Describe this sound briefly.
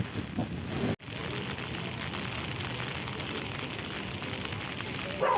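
Steady rain and floodwater noise.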